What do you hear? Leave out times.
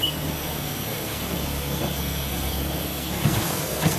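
Haas EC-400 horizontal machining center running inside its enclosure: a steady hiss over a low, shifting drone.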